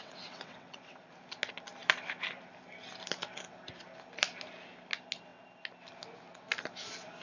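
A sheet of paper crinkling and rustling as it is handled, with irregular sharp crackles.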